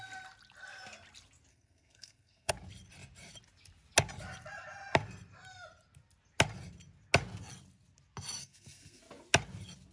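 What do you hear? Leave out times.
Cleaver chopping raw chicken on a round wooden chopping block.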